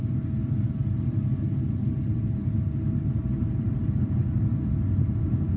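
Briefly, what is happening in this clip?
Steady low roar of cabin noise inside a Boeing 777-300ER on approach, from its GE90 engines and the airflow over the airframe.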